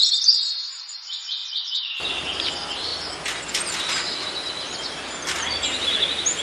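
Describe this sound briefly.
Birds chirping and calling in short, repeated high notes over a steady outdoor background hiss.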